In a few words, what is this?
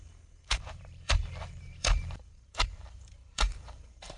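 stone grinder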